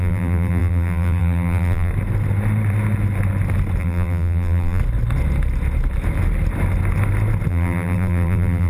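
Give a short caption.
Motocross dirt bike engine heard up close from a camera on the bike, running hard with the revs rising and falling again and again as the rider accelerates, shifts and backs off through the track's turns.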